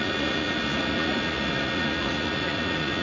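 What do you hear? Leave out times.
Cabin noise inside a Boeing 737-800 in the climb after takeoff: the steady drone of its CFM56-7B engines and the airflow, with several steady whining tones over it.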